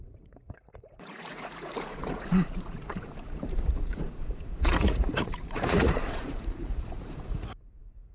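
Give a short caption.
Water splashing around a kayak as a hooked shark thrashes at the surface, with wind on the microphone and sharp knocks now and then.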